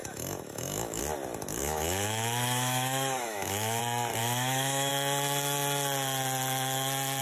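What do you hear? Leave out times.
Chainsaw cutting into a large tree.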